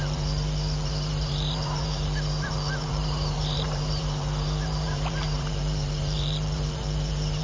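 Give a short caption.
Steady low electrical hum under night ambience in the bush.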